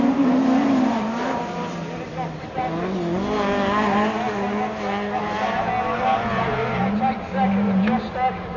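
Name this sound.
race car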